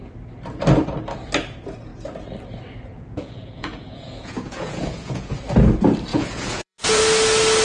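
Knocks and clatter of a steel mini-hoop rim being handled against its plastic backboard on a table while it is bolted on, the loudest a couple of thumps about five and a half seconds in. Near the end the sound cuts out and is replaced by a second of loud TV-static hiss with a steady beep tone, which stops suddenly.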